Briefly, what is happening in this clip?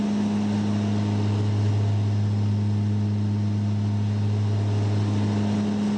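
Cabin drone of the BAe Jetstream 31's Garrett TPE331 turboprop engines and propellers in flight.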